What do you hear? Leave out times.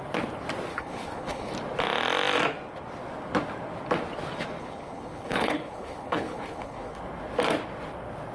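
Propeller of a P.A.W. 2.49 cc model diesel engine being flicked over by hand again and again, each flick a sharp snap.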